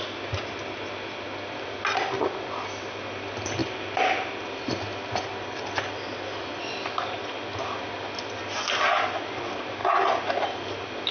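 Scattered soft wet squishes and light knocks as marinated fish pieces are handled and laid into a nonstick pan of marinade, the sharpest knock about four seconds in. A faint low steady hum lies underneath.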